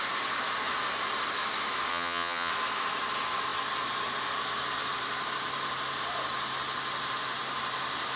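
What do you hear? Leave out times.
Band sawmill blade cutting through a teak log: a loud, steady hiss of the blade in the wood over a low hum from the machine.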